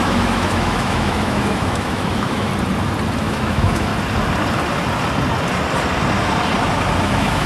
Chatelaine over the bridge, Chemin des Sports, Genève, Suisse - Chatelaine Over the Bridge 2
Dans le quartier de Châtelaine sur le pont où passe les trains pour l'aéroport. On On entend les écoliers, le train, les voitures et le chantier à côté.
In the Châtelaine district on the bridge where the trains to the airport pass. We can hear the schoolchildren, the train, the cars and the construction site nearby.
Rec H2n - processed
19 January 2021, 11:30